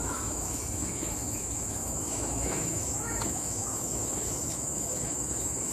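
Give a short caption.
Forest insects calling in a continuous, steady high-pitched drone, with a faint low rumble underneath.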